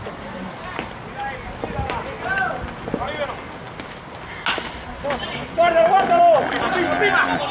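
Baseball bat striking a pitched ball with a single sharp crack about four and a half seconds in, followed by people shouting and calling out loudly as the ball is put in play.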